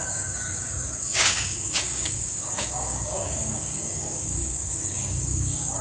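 Steady high-pitched insect chorus, with a few sharp cracks from the wood fire: one loud crack about one and a half seconds in and smaller ones soon after.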